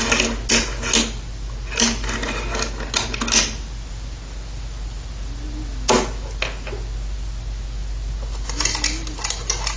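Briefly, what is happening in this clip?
Magnetic metal rods and steel balls clicking together as they snap into place: sharp single clicks at irregular intervals, with short runs of quick metallic clicking as rods are pulled off a stack and fitted.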